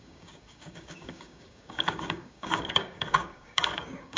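The tool-free clamping knob on an Einhell GE-LC 36/35 Li cordless chainsaw's side cover being turned by hand with its fold-out handle to tighten the cover. Its plastic parts click in short bursts, starting about two seconds in and coming roughly twice a second.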